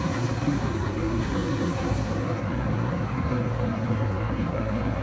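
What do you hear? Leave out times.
Hong Kong MTR M-Train electric multiple unit slowing into a station, heard from inside the car by the doors.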